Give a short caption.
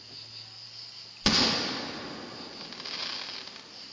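Aerial fireworks.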